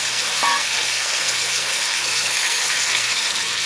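Raw catfish pieces and curry masala sizzling in hot oil in a pot: a steady, even hiss.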